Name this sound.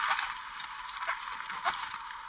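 rustling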